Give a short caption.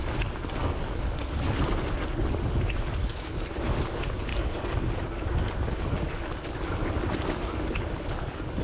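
Wind buffeting a bicycle-mounted camera's microphone during a fast ride, over the rumble and crunch of a fixed-gear bike's Panaracer GravelKing SK tyres on a wet dirt and gravel road, with scattered clicks from small stones.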